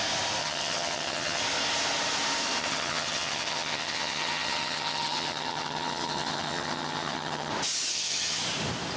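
Six-wheeled trial truck's engine running close by, a steady loud noise with a strong hiss. About seven and a half seconds in, the sound changes abruptly and the low end drops away.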